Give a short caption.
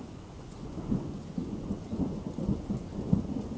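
Long rolling thunder.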